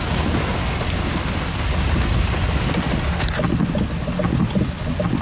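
Low, steady rumble of vehicles driving through floodwater, with water sloshing and wind noise on the microphone. A single sharp click comes about three and a half seconds in.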